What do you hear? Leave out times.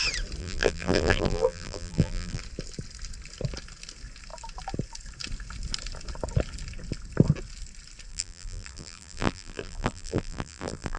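Underwater sound picked up by a diving camera: a muffled low rumble of moving water with many sharp, irregular clicks and crackles.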